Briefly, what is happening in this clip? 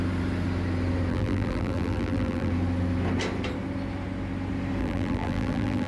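Komatsu PC200-8 excavator's six-cylinder diesel engine running steadily under load while the boom and arm are worked.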